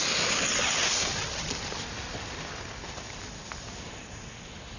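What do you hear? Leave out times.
Two Black Scorpion Super Whistling firecrackers, each lit in turn.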